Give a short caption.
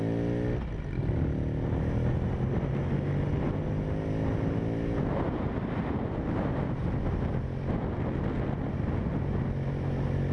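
1976 Suzuki RE5's single-rotor Wankel engine idling low.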